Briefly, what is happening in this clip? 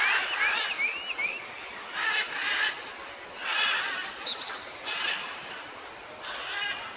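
Several wild birds chirping and singing, with short chirps, quick trills and brief rising and falling whistled notes coming at irregular intervals over a faint hiss.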